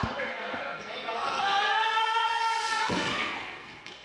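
Balls bouncing on a sports-hall floor: a few quick thuds right at the start and another about three seconds in, ringing in the large hall, with a voice calling out loudly in between.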